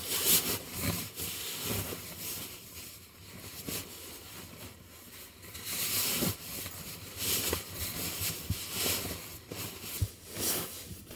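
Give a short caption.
Sleeping bag and bedding fabric rustling and scraping as they are rolled up and stuffed into a sack.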